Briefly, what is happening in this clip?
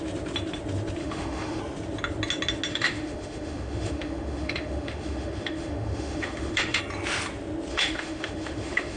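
Shop towel rubbing over a small metal part, with scattered light metallic clinks and taps.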